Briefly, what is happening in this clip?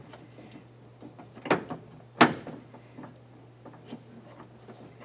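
Scattered clicks and light knocks of a door lock cylinder being worked into place by hand inside a Honda Civic's front door, the part and fingers bumping against the metal door shell. The clicks come irregularly.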